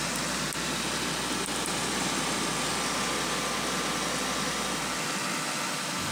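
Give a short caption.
Computer fans running at a steady speed: the OCZ Vendetta 2 CPU cooler's fan together with an extra 120 mm case fan and a GTX 275 graphics card's fan, giving an even rush of air noise.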